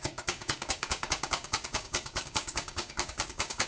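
A deck of tarot cards being shuffled: a quick, steady patter of card-edge clicks, about eight to ten a second.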